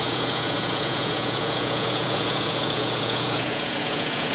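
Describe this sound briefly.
A fishing boat's engine running steadily, heard on deck as a constant loud drone.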